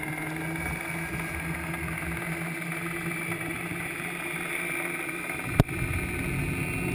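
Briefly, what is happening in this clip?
Muffled underwater sound during a dive ascent.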